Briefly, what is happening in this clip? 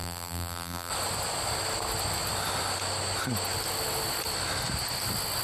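Insects trilling steadily in two unbroken high tones, with a few faint soft knocks now and then.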